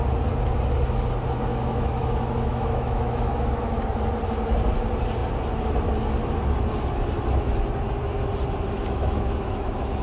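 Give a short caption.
Steady engine and tyre drone heard inside a vehicle's cabin cruising at highway speed.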